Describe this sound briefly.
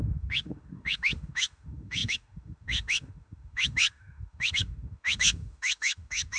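A bulbul calling.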